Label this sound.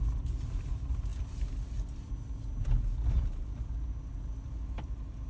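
car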